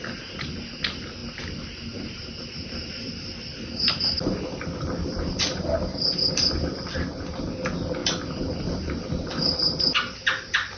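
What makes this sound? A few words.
insect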